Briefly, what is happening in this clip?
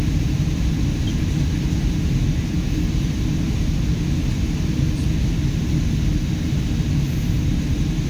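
Steady low rumble of a Boeing 747-8 in flight on approach, heard inside the passenger cabin: its GEnx engines and the rush of air over the airframe.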